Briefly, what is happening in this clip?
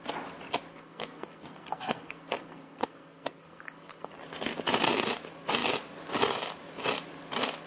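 Crunchy food being bitten and chewed close to the microphone.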